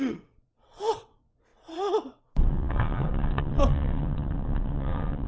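A man gasping in short, sharp breaths mixed with a little laughter. About two seconds in, a loud steady rumble of car interior and road noise from a dashcam cuts in suddenly, and a couple more gasps sound over it.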